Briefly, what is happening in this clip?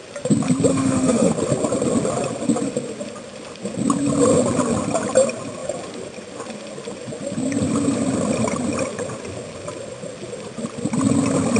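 Scuba diver breathing through a regulator underwater.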